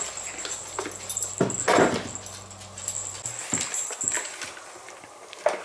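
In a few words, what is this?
dog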